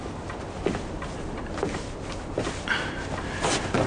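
Footsteps across a room: three soft steps a little under a second apart, then a brief rustle near the end.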